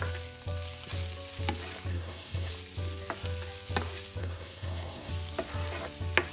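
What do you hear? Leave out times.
Onion, chilli, garlic and ginger sizzling in hot mustard oil in a nonstick wok, stirred with a plastic spatula that scrapes and clicks against the pan. A soft background tune with a steady low beat plays underneath.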